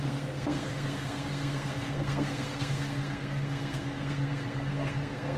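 Steady low electrical and mechanical hum inside a tram, with a single sharp click about half a second in.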